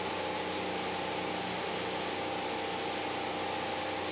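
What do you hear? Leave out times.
Plastic recycling washing line running: the motor-driven paddle washing tanks (2 HP water mills) make a steady machine hum, several steady tones over an even rush of noise.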